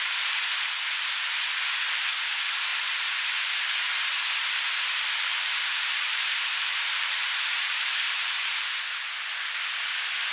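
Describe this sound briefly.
Banana slices frying in hot oil in a pan on a small camping gas stove: a steady, even sizzling hiss, mixed with the rushing of a waterfall.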